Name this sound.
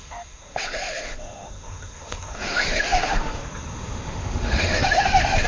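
fishing reel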